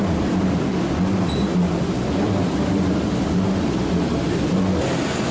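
Steady, loud drone of airport ground machinery with a low hum underneath, heard inside a jet bridge beside a parked airliner. The tone shifts slightly about five seconds in.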